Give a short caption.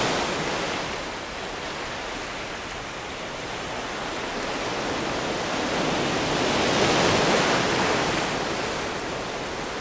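Ocean surf breaking and washing onto a sandy beach.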